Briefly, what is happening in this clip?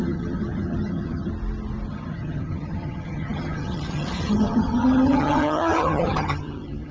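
Lamborghini sports-car engine heard from inside a following car: a steady drone.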